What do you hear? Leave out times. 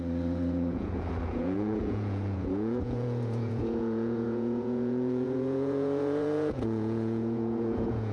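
Maserati MC20's twin-turbo V6 pulling hard through the gears. The pitch climbs steadily in each gear and drops sharply at each change, several times over.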